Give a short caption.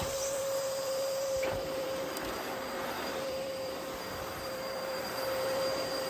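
Dyson DC14 upright vacuum cleaner running on carpet, its motor giving a steady whine over the rush of suction.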